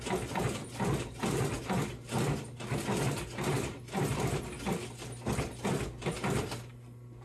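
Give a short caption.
Consew 226 walking-foot industrial sewing machine stitching through vinyl.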